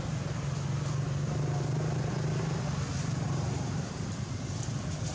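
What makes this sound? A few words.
engine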